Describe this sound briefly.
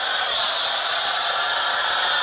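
MTM PF22 foam cannon on a pressure washer spraying snow foam onto a car: a steady high hiss of the spray, with a few slight dips in level.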